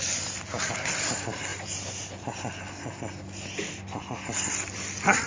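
Belgian Malinois puppy whimpering and giving short yips while it tugs on a rag toy, with a louder, sharper yip about five seconds in.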